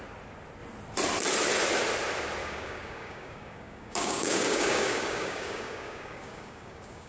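Squash ball being driven twice, about three seconds apart: each time a racket strike is followed a quarter second later by a louder smack of the ball against the wall. Both ring out in the court's long echo.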